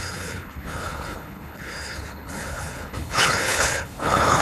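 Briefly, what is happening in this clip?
A man breathing hard and fast.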